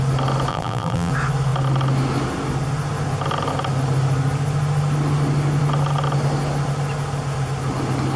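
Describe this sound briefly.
A steady low engine hum, like an idling vehicle, runs throughout. Over it come four short bursts of rapid chattering bird calls.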